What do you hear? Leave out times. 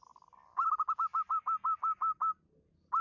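Zebra dove (perkutut) calling: a soft rolling trill.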